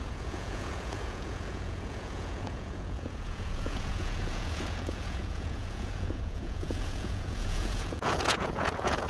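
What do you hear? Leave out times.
Rain and wind heard from inside a moving car.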